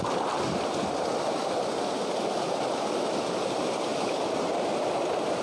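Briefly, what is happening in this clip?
Water rushing steadily over the rocks of a mountain stream.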